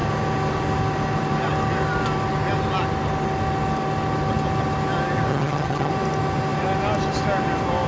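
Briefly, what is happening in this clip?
A steady engine drone with several constant tones, unchanging throughout, with faint voices in the background.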